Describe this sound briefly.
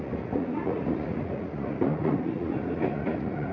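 Gakunan Railway electric train running between stations, heard from inside the car: a steady rumble with wheels clicking over rail joints.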